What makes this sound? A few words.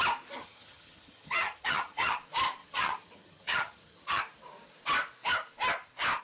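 dog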